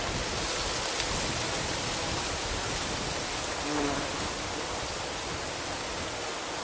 Riet, chorus of bees
Chorus of bees under a pear tree.
Vaihingen an der Enz, Germany, 21 August 2011, 11:00